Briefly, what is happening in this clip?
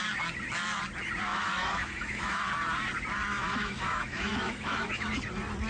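A large flock of ducks quacking continuously and all at once, many overlapping calls, as they crowd in to be fed.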